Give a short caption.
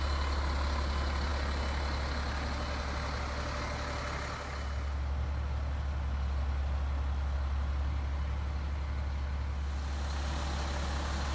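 Caterpillar 3126 diesel engine of a Freightliner FL70 truck idling steadily: a low, even drone with a hiss over it.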